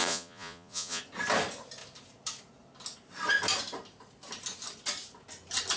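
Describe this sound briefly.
Scattered metal clanks and knocks as a small-block Chevy 350 is worked up and out of the engine bay on an engine hoist.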